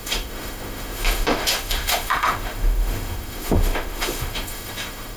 Sound effects > Objects / House appliances
People interaction noise - 7
A series of me recording multiple takes in a medium sized bedroom to fake a crowd. Clapping/talking and more atypical applause types and noises, at different positions in the room. Here interacting with different objects and stuff. Recorded with a Rode NT5 XY pair (next to the wall) and a Tascam FR-AV2. Kind of cringe by itself and unprocessed. But with multiple takes mixed it can fake a crowd. You will find most of the takes in the pack.
FR-AV2, indoor, Interaction-noise, noise, noises, NT5, objects, person, presence, Rode, room, solo-crowd, stuff, Tascam, XY